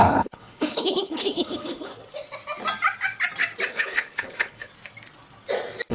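A person laughing hard in rapid, high-pitched bursts for several seconds, after a short loud sound that falls in pitch near the start.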